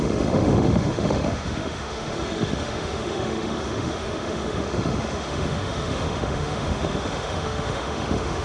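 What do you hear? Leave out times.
Kubota M6040 tractor's diesel engine running steadily under load while pulling a rear rotary tiller through wet paddy mud.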